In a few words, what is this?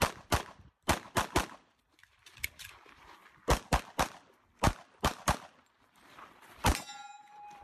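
pistol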